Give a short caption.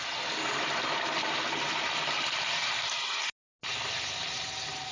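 A puri deep-frying in hot oil in a kadhai.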